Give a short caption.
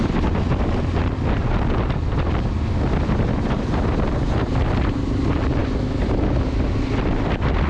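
Enduro motorcycle engine running while riding.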